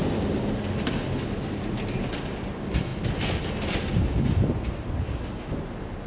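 Street ambience: a low, steady rumble of traffic with a faint hum, and a few light clicks about halfway through.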